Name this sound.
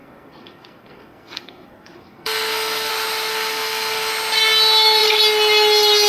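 rotary tool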